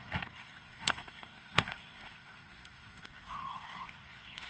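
Open fire of dry leaves, sticks and palm flower spikes crackling over a low hiss, with two sharp pops about a second in and just under two seconds in. A single short chirp comes about three and a half seconds in.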